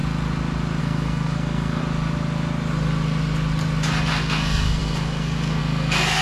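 Forklift engine idling with a steady low hum. Short bursts of hiss come about three and a half seconds in and again near the end.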